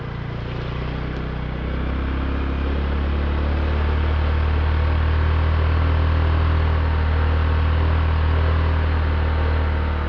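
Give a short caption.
Honda Click i scooter's small single-cylinder engine running under way.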